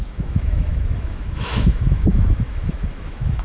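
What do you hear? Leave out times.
Low, irregular rumble of wind on the microphone.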